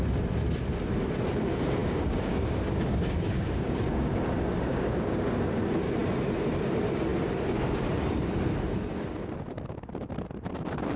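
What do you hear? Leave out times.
Car driving along a road, heard from inside the cabin.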